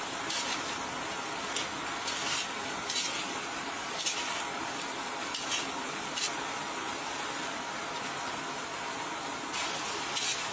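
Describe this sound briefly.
Chicken and tomatoes sizzling and bubbling in liquid in a large karahi, a steady hiss.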